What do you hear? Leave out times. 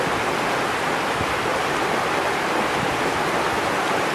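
Stream water running over rocks: a steady rush that holds the same level throughout.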